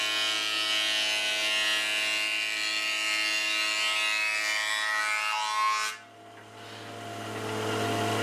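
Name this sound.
planer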